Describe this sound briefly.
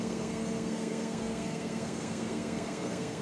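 Steady machine hum: a constant low tone over an even hiss, from motor-driven equipment running without a break.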